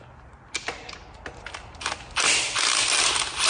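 Cordless power tool spinning out an 8 mm bolt from the slave cylinder / throw-out bearing bracket in a transmission bellhousing: a few light clicks, then a loud burst of the tool running in several surges for about a second and a half.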